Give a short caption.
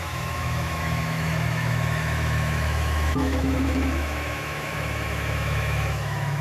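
Revlon handheld hair dryer running steadily on its cool setting, a fan whoosh with a thin motor whine.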